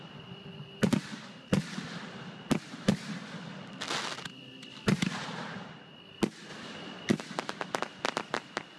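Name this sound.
fireworks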